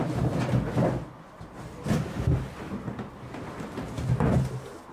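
A handful of short knocks and clatters at irregular intervals: small plastic firework caps being handled and set down on a metal-topped workbench.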